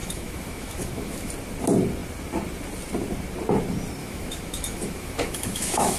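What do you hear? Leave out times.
Irregular light clicks and knocks of small tools and a high-voltage cable being handled and set down on a workbench, a dozen or so scattered through.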